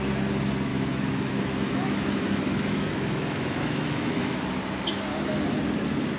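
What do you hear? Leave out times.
Steady engine drone with a hum on several pitches, over traffic noise from the road.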